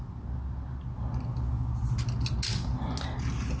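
A few faint, sharp clicks of small die-cast toy cars being handled and picked up off a workbench, over a low steady hum.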